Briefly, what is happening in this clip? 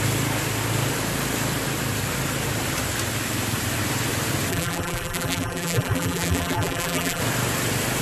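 A vehicle engine running at a steady low hum under a constant rush of road and water noise, as traffic moves through a flooded street.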